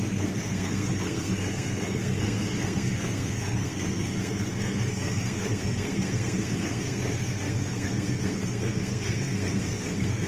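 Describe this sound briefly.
Water-cooled diamond wire saw cutting a marble block: a steady machine hum and drone with a constant high hiss from the running wire and its water spray.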